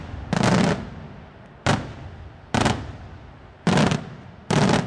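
Daytime aerial firework shells bursting overhead: about seven loud bangs, roughly one a second and unevenly spaced, each trailing off in a rolling echo.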